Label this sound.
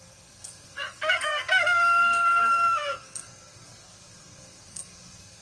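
rooster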